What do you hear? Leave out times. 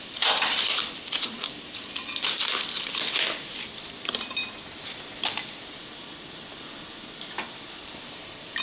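Empty glass bottles clinking and knocking as they are handled and set down, several of the clinks ringing briefly, among soft rustling and handling noises.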